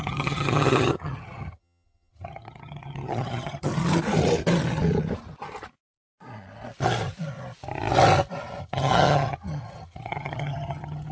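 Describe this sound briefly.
Jaguar roaring: a long run of separate hoarse calls of varying length, broken by a few brief gaps of dead silence.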